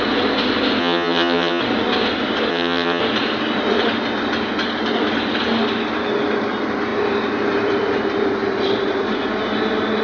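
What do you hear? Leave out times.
ZiU-682G trolleybus heard from inside the cabin.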